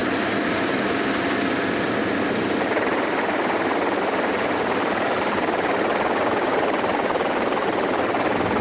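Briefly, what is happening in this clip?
Steady whirring noise of aircraft rotors overhead.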